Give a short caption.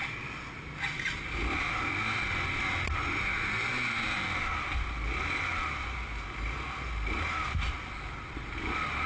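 Motorbike being ridden through city traffic: its engine running with the low rumble of wind on the microphone, the rumble rising and falling as it moves.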